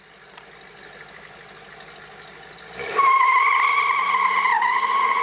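1968 Shelby Mustang GT500 with its 428 V8 pulling away hard. The engine builds for about three seconds, then the tyres break into a loud, steady high squeal that wavers briefly once while the engine note climbs slowly beneath it.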